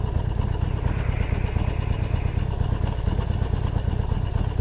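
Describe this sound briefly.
Harley-Davidson Sportster 1200's air-cooled V-twin idling steadily while the bike sits stopped.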